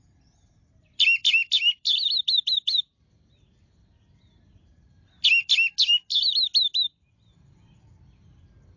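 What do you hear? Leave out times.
Orange-headed thrush (anis merah) singing.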